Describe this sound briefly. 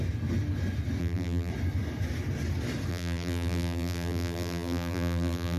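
Long CN freight train rolling past: a steady low rumble of wheels on rail.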